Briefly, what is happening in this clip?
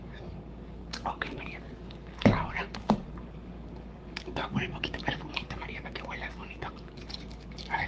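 Soft whispered, wordless mouth sounds with scattered small clicks and taps as makeup cases and cosmetic items are picked up and handled.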